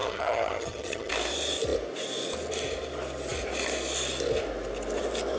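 Yarn and fingers rubbing and scraping against the wooden board of a homemade fringe loom as threads are worked by hand, with small handling clicks and one brief louder sound about half a second in.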